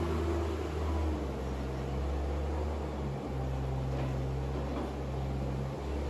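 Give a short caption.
A compact loader's engine runs steadily.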